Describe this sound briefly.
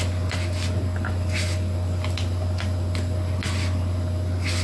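Diamond painting drill pen picking up resin drills and pressing them onto the sticky canvas: faint, irregular small clicks and taps, over a steady low hum.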